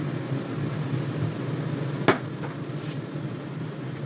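A plate of raw chicken set down on the kitchen counter with a sharp knock about halfway through, followed by a lighter knock near the end, over a steady low hum.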